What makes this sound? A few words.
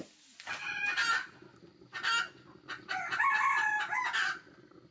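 chicken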